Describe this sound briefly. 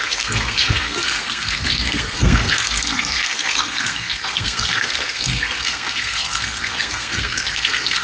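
Steady running water with a fine, even splashing hiss.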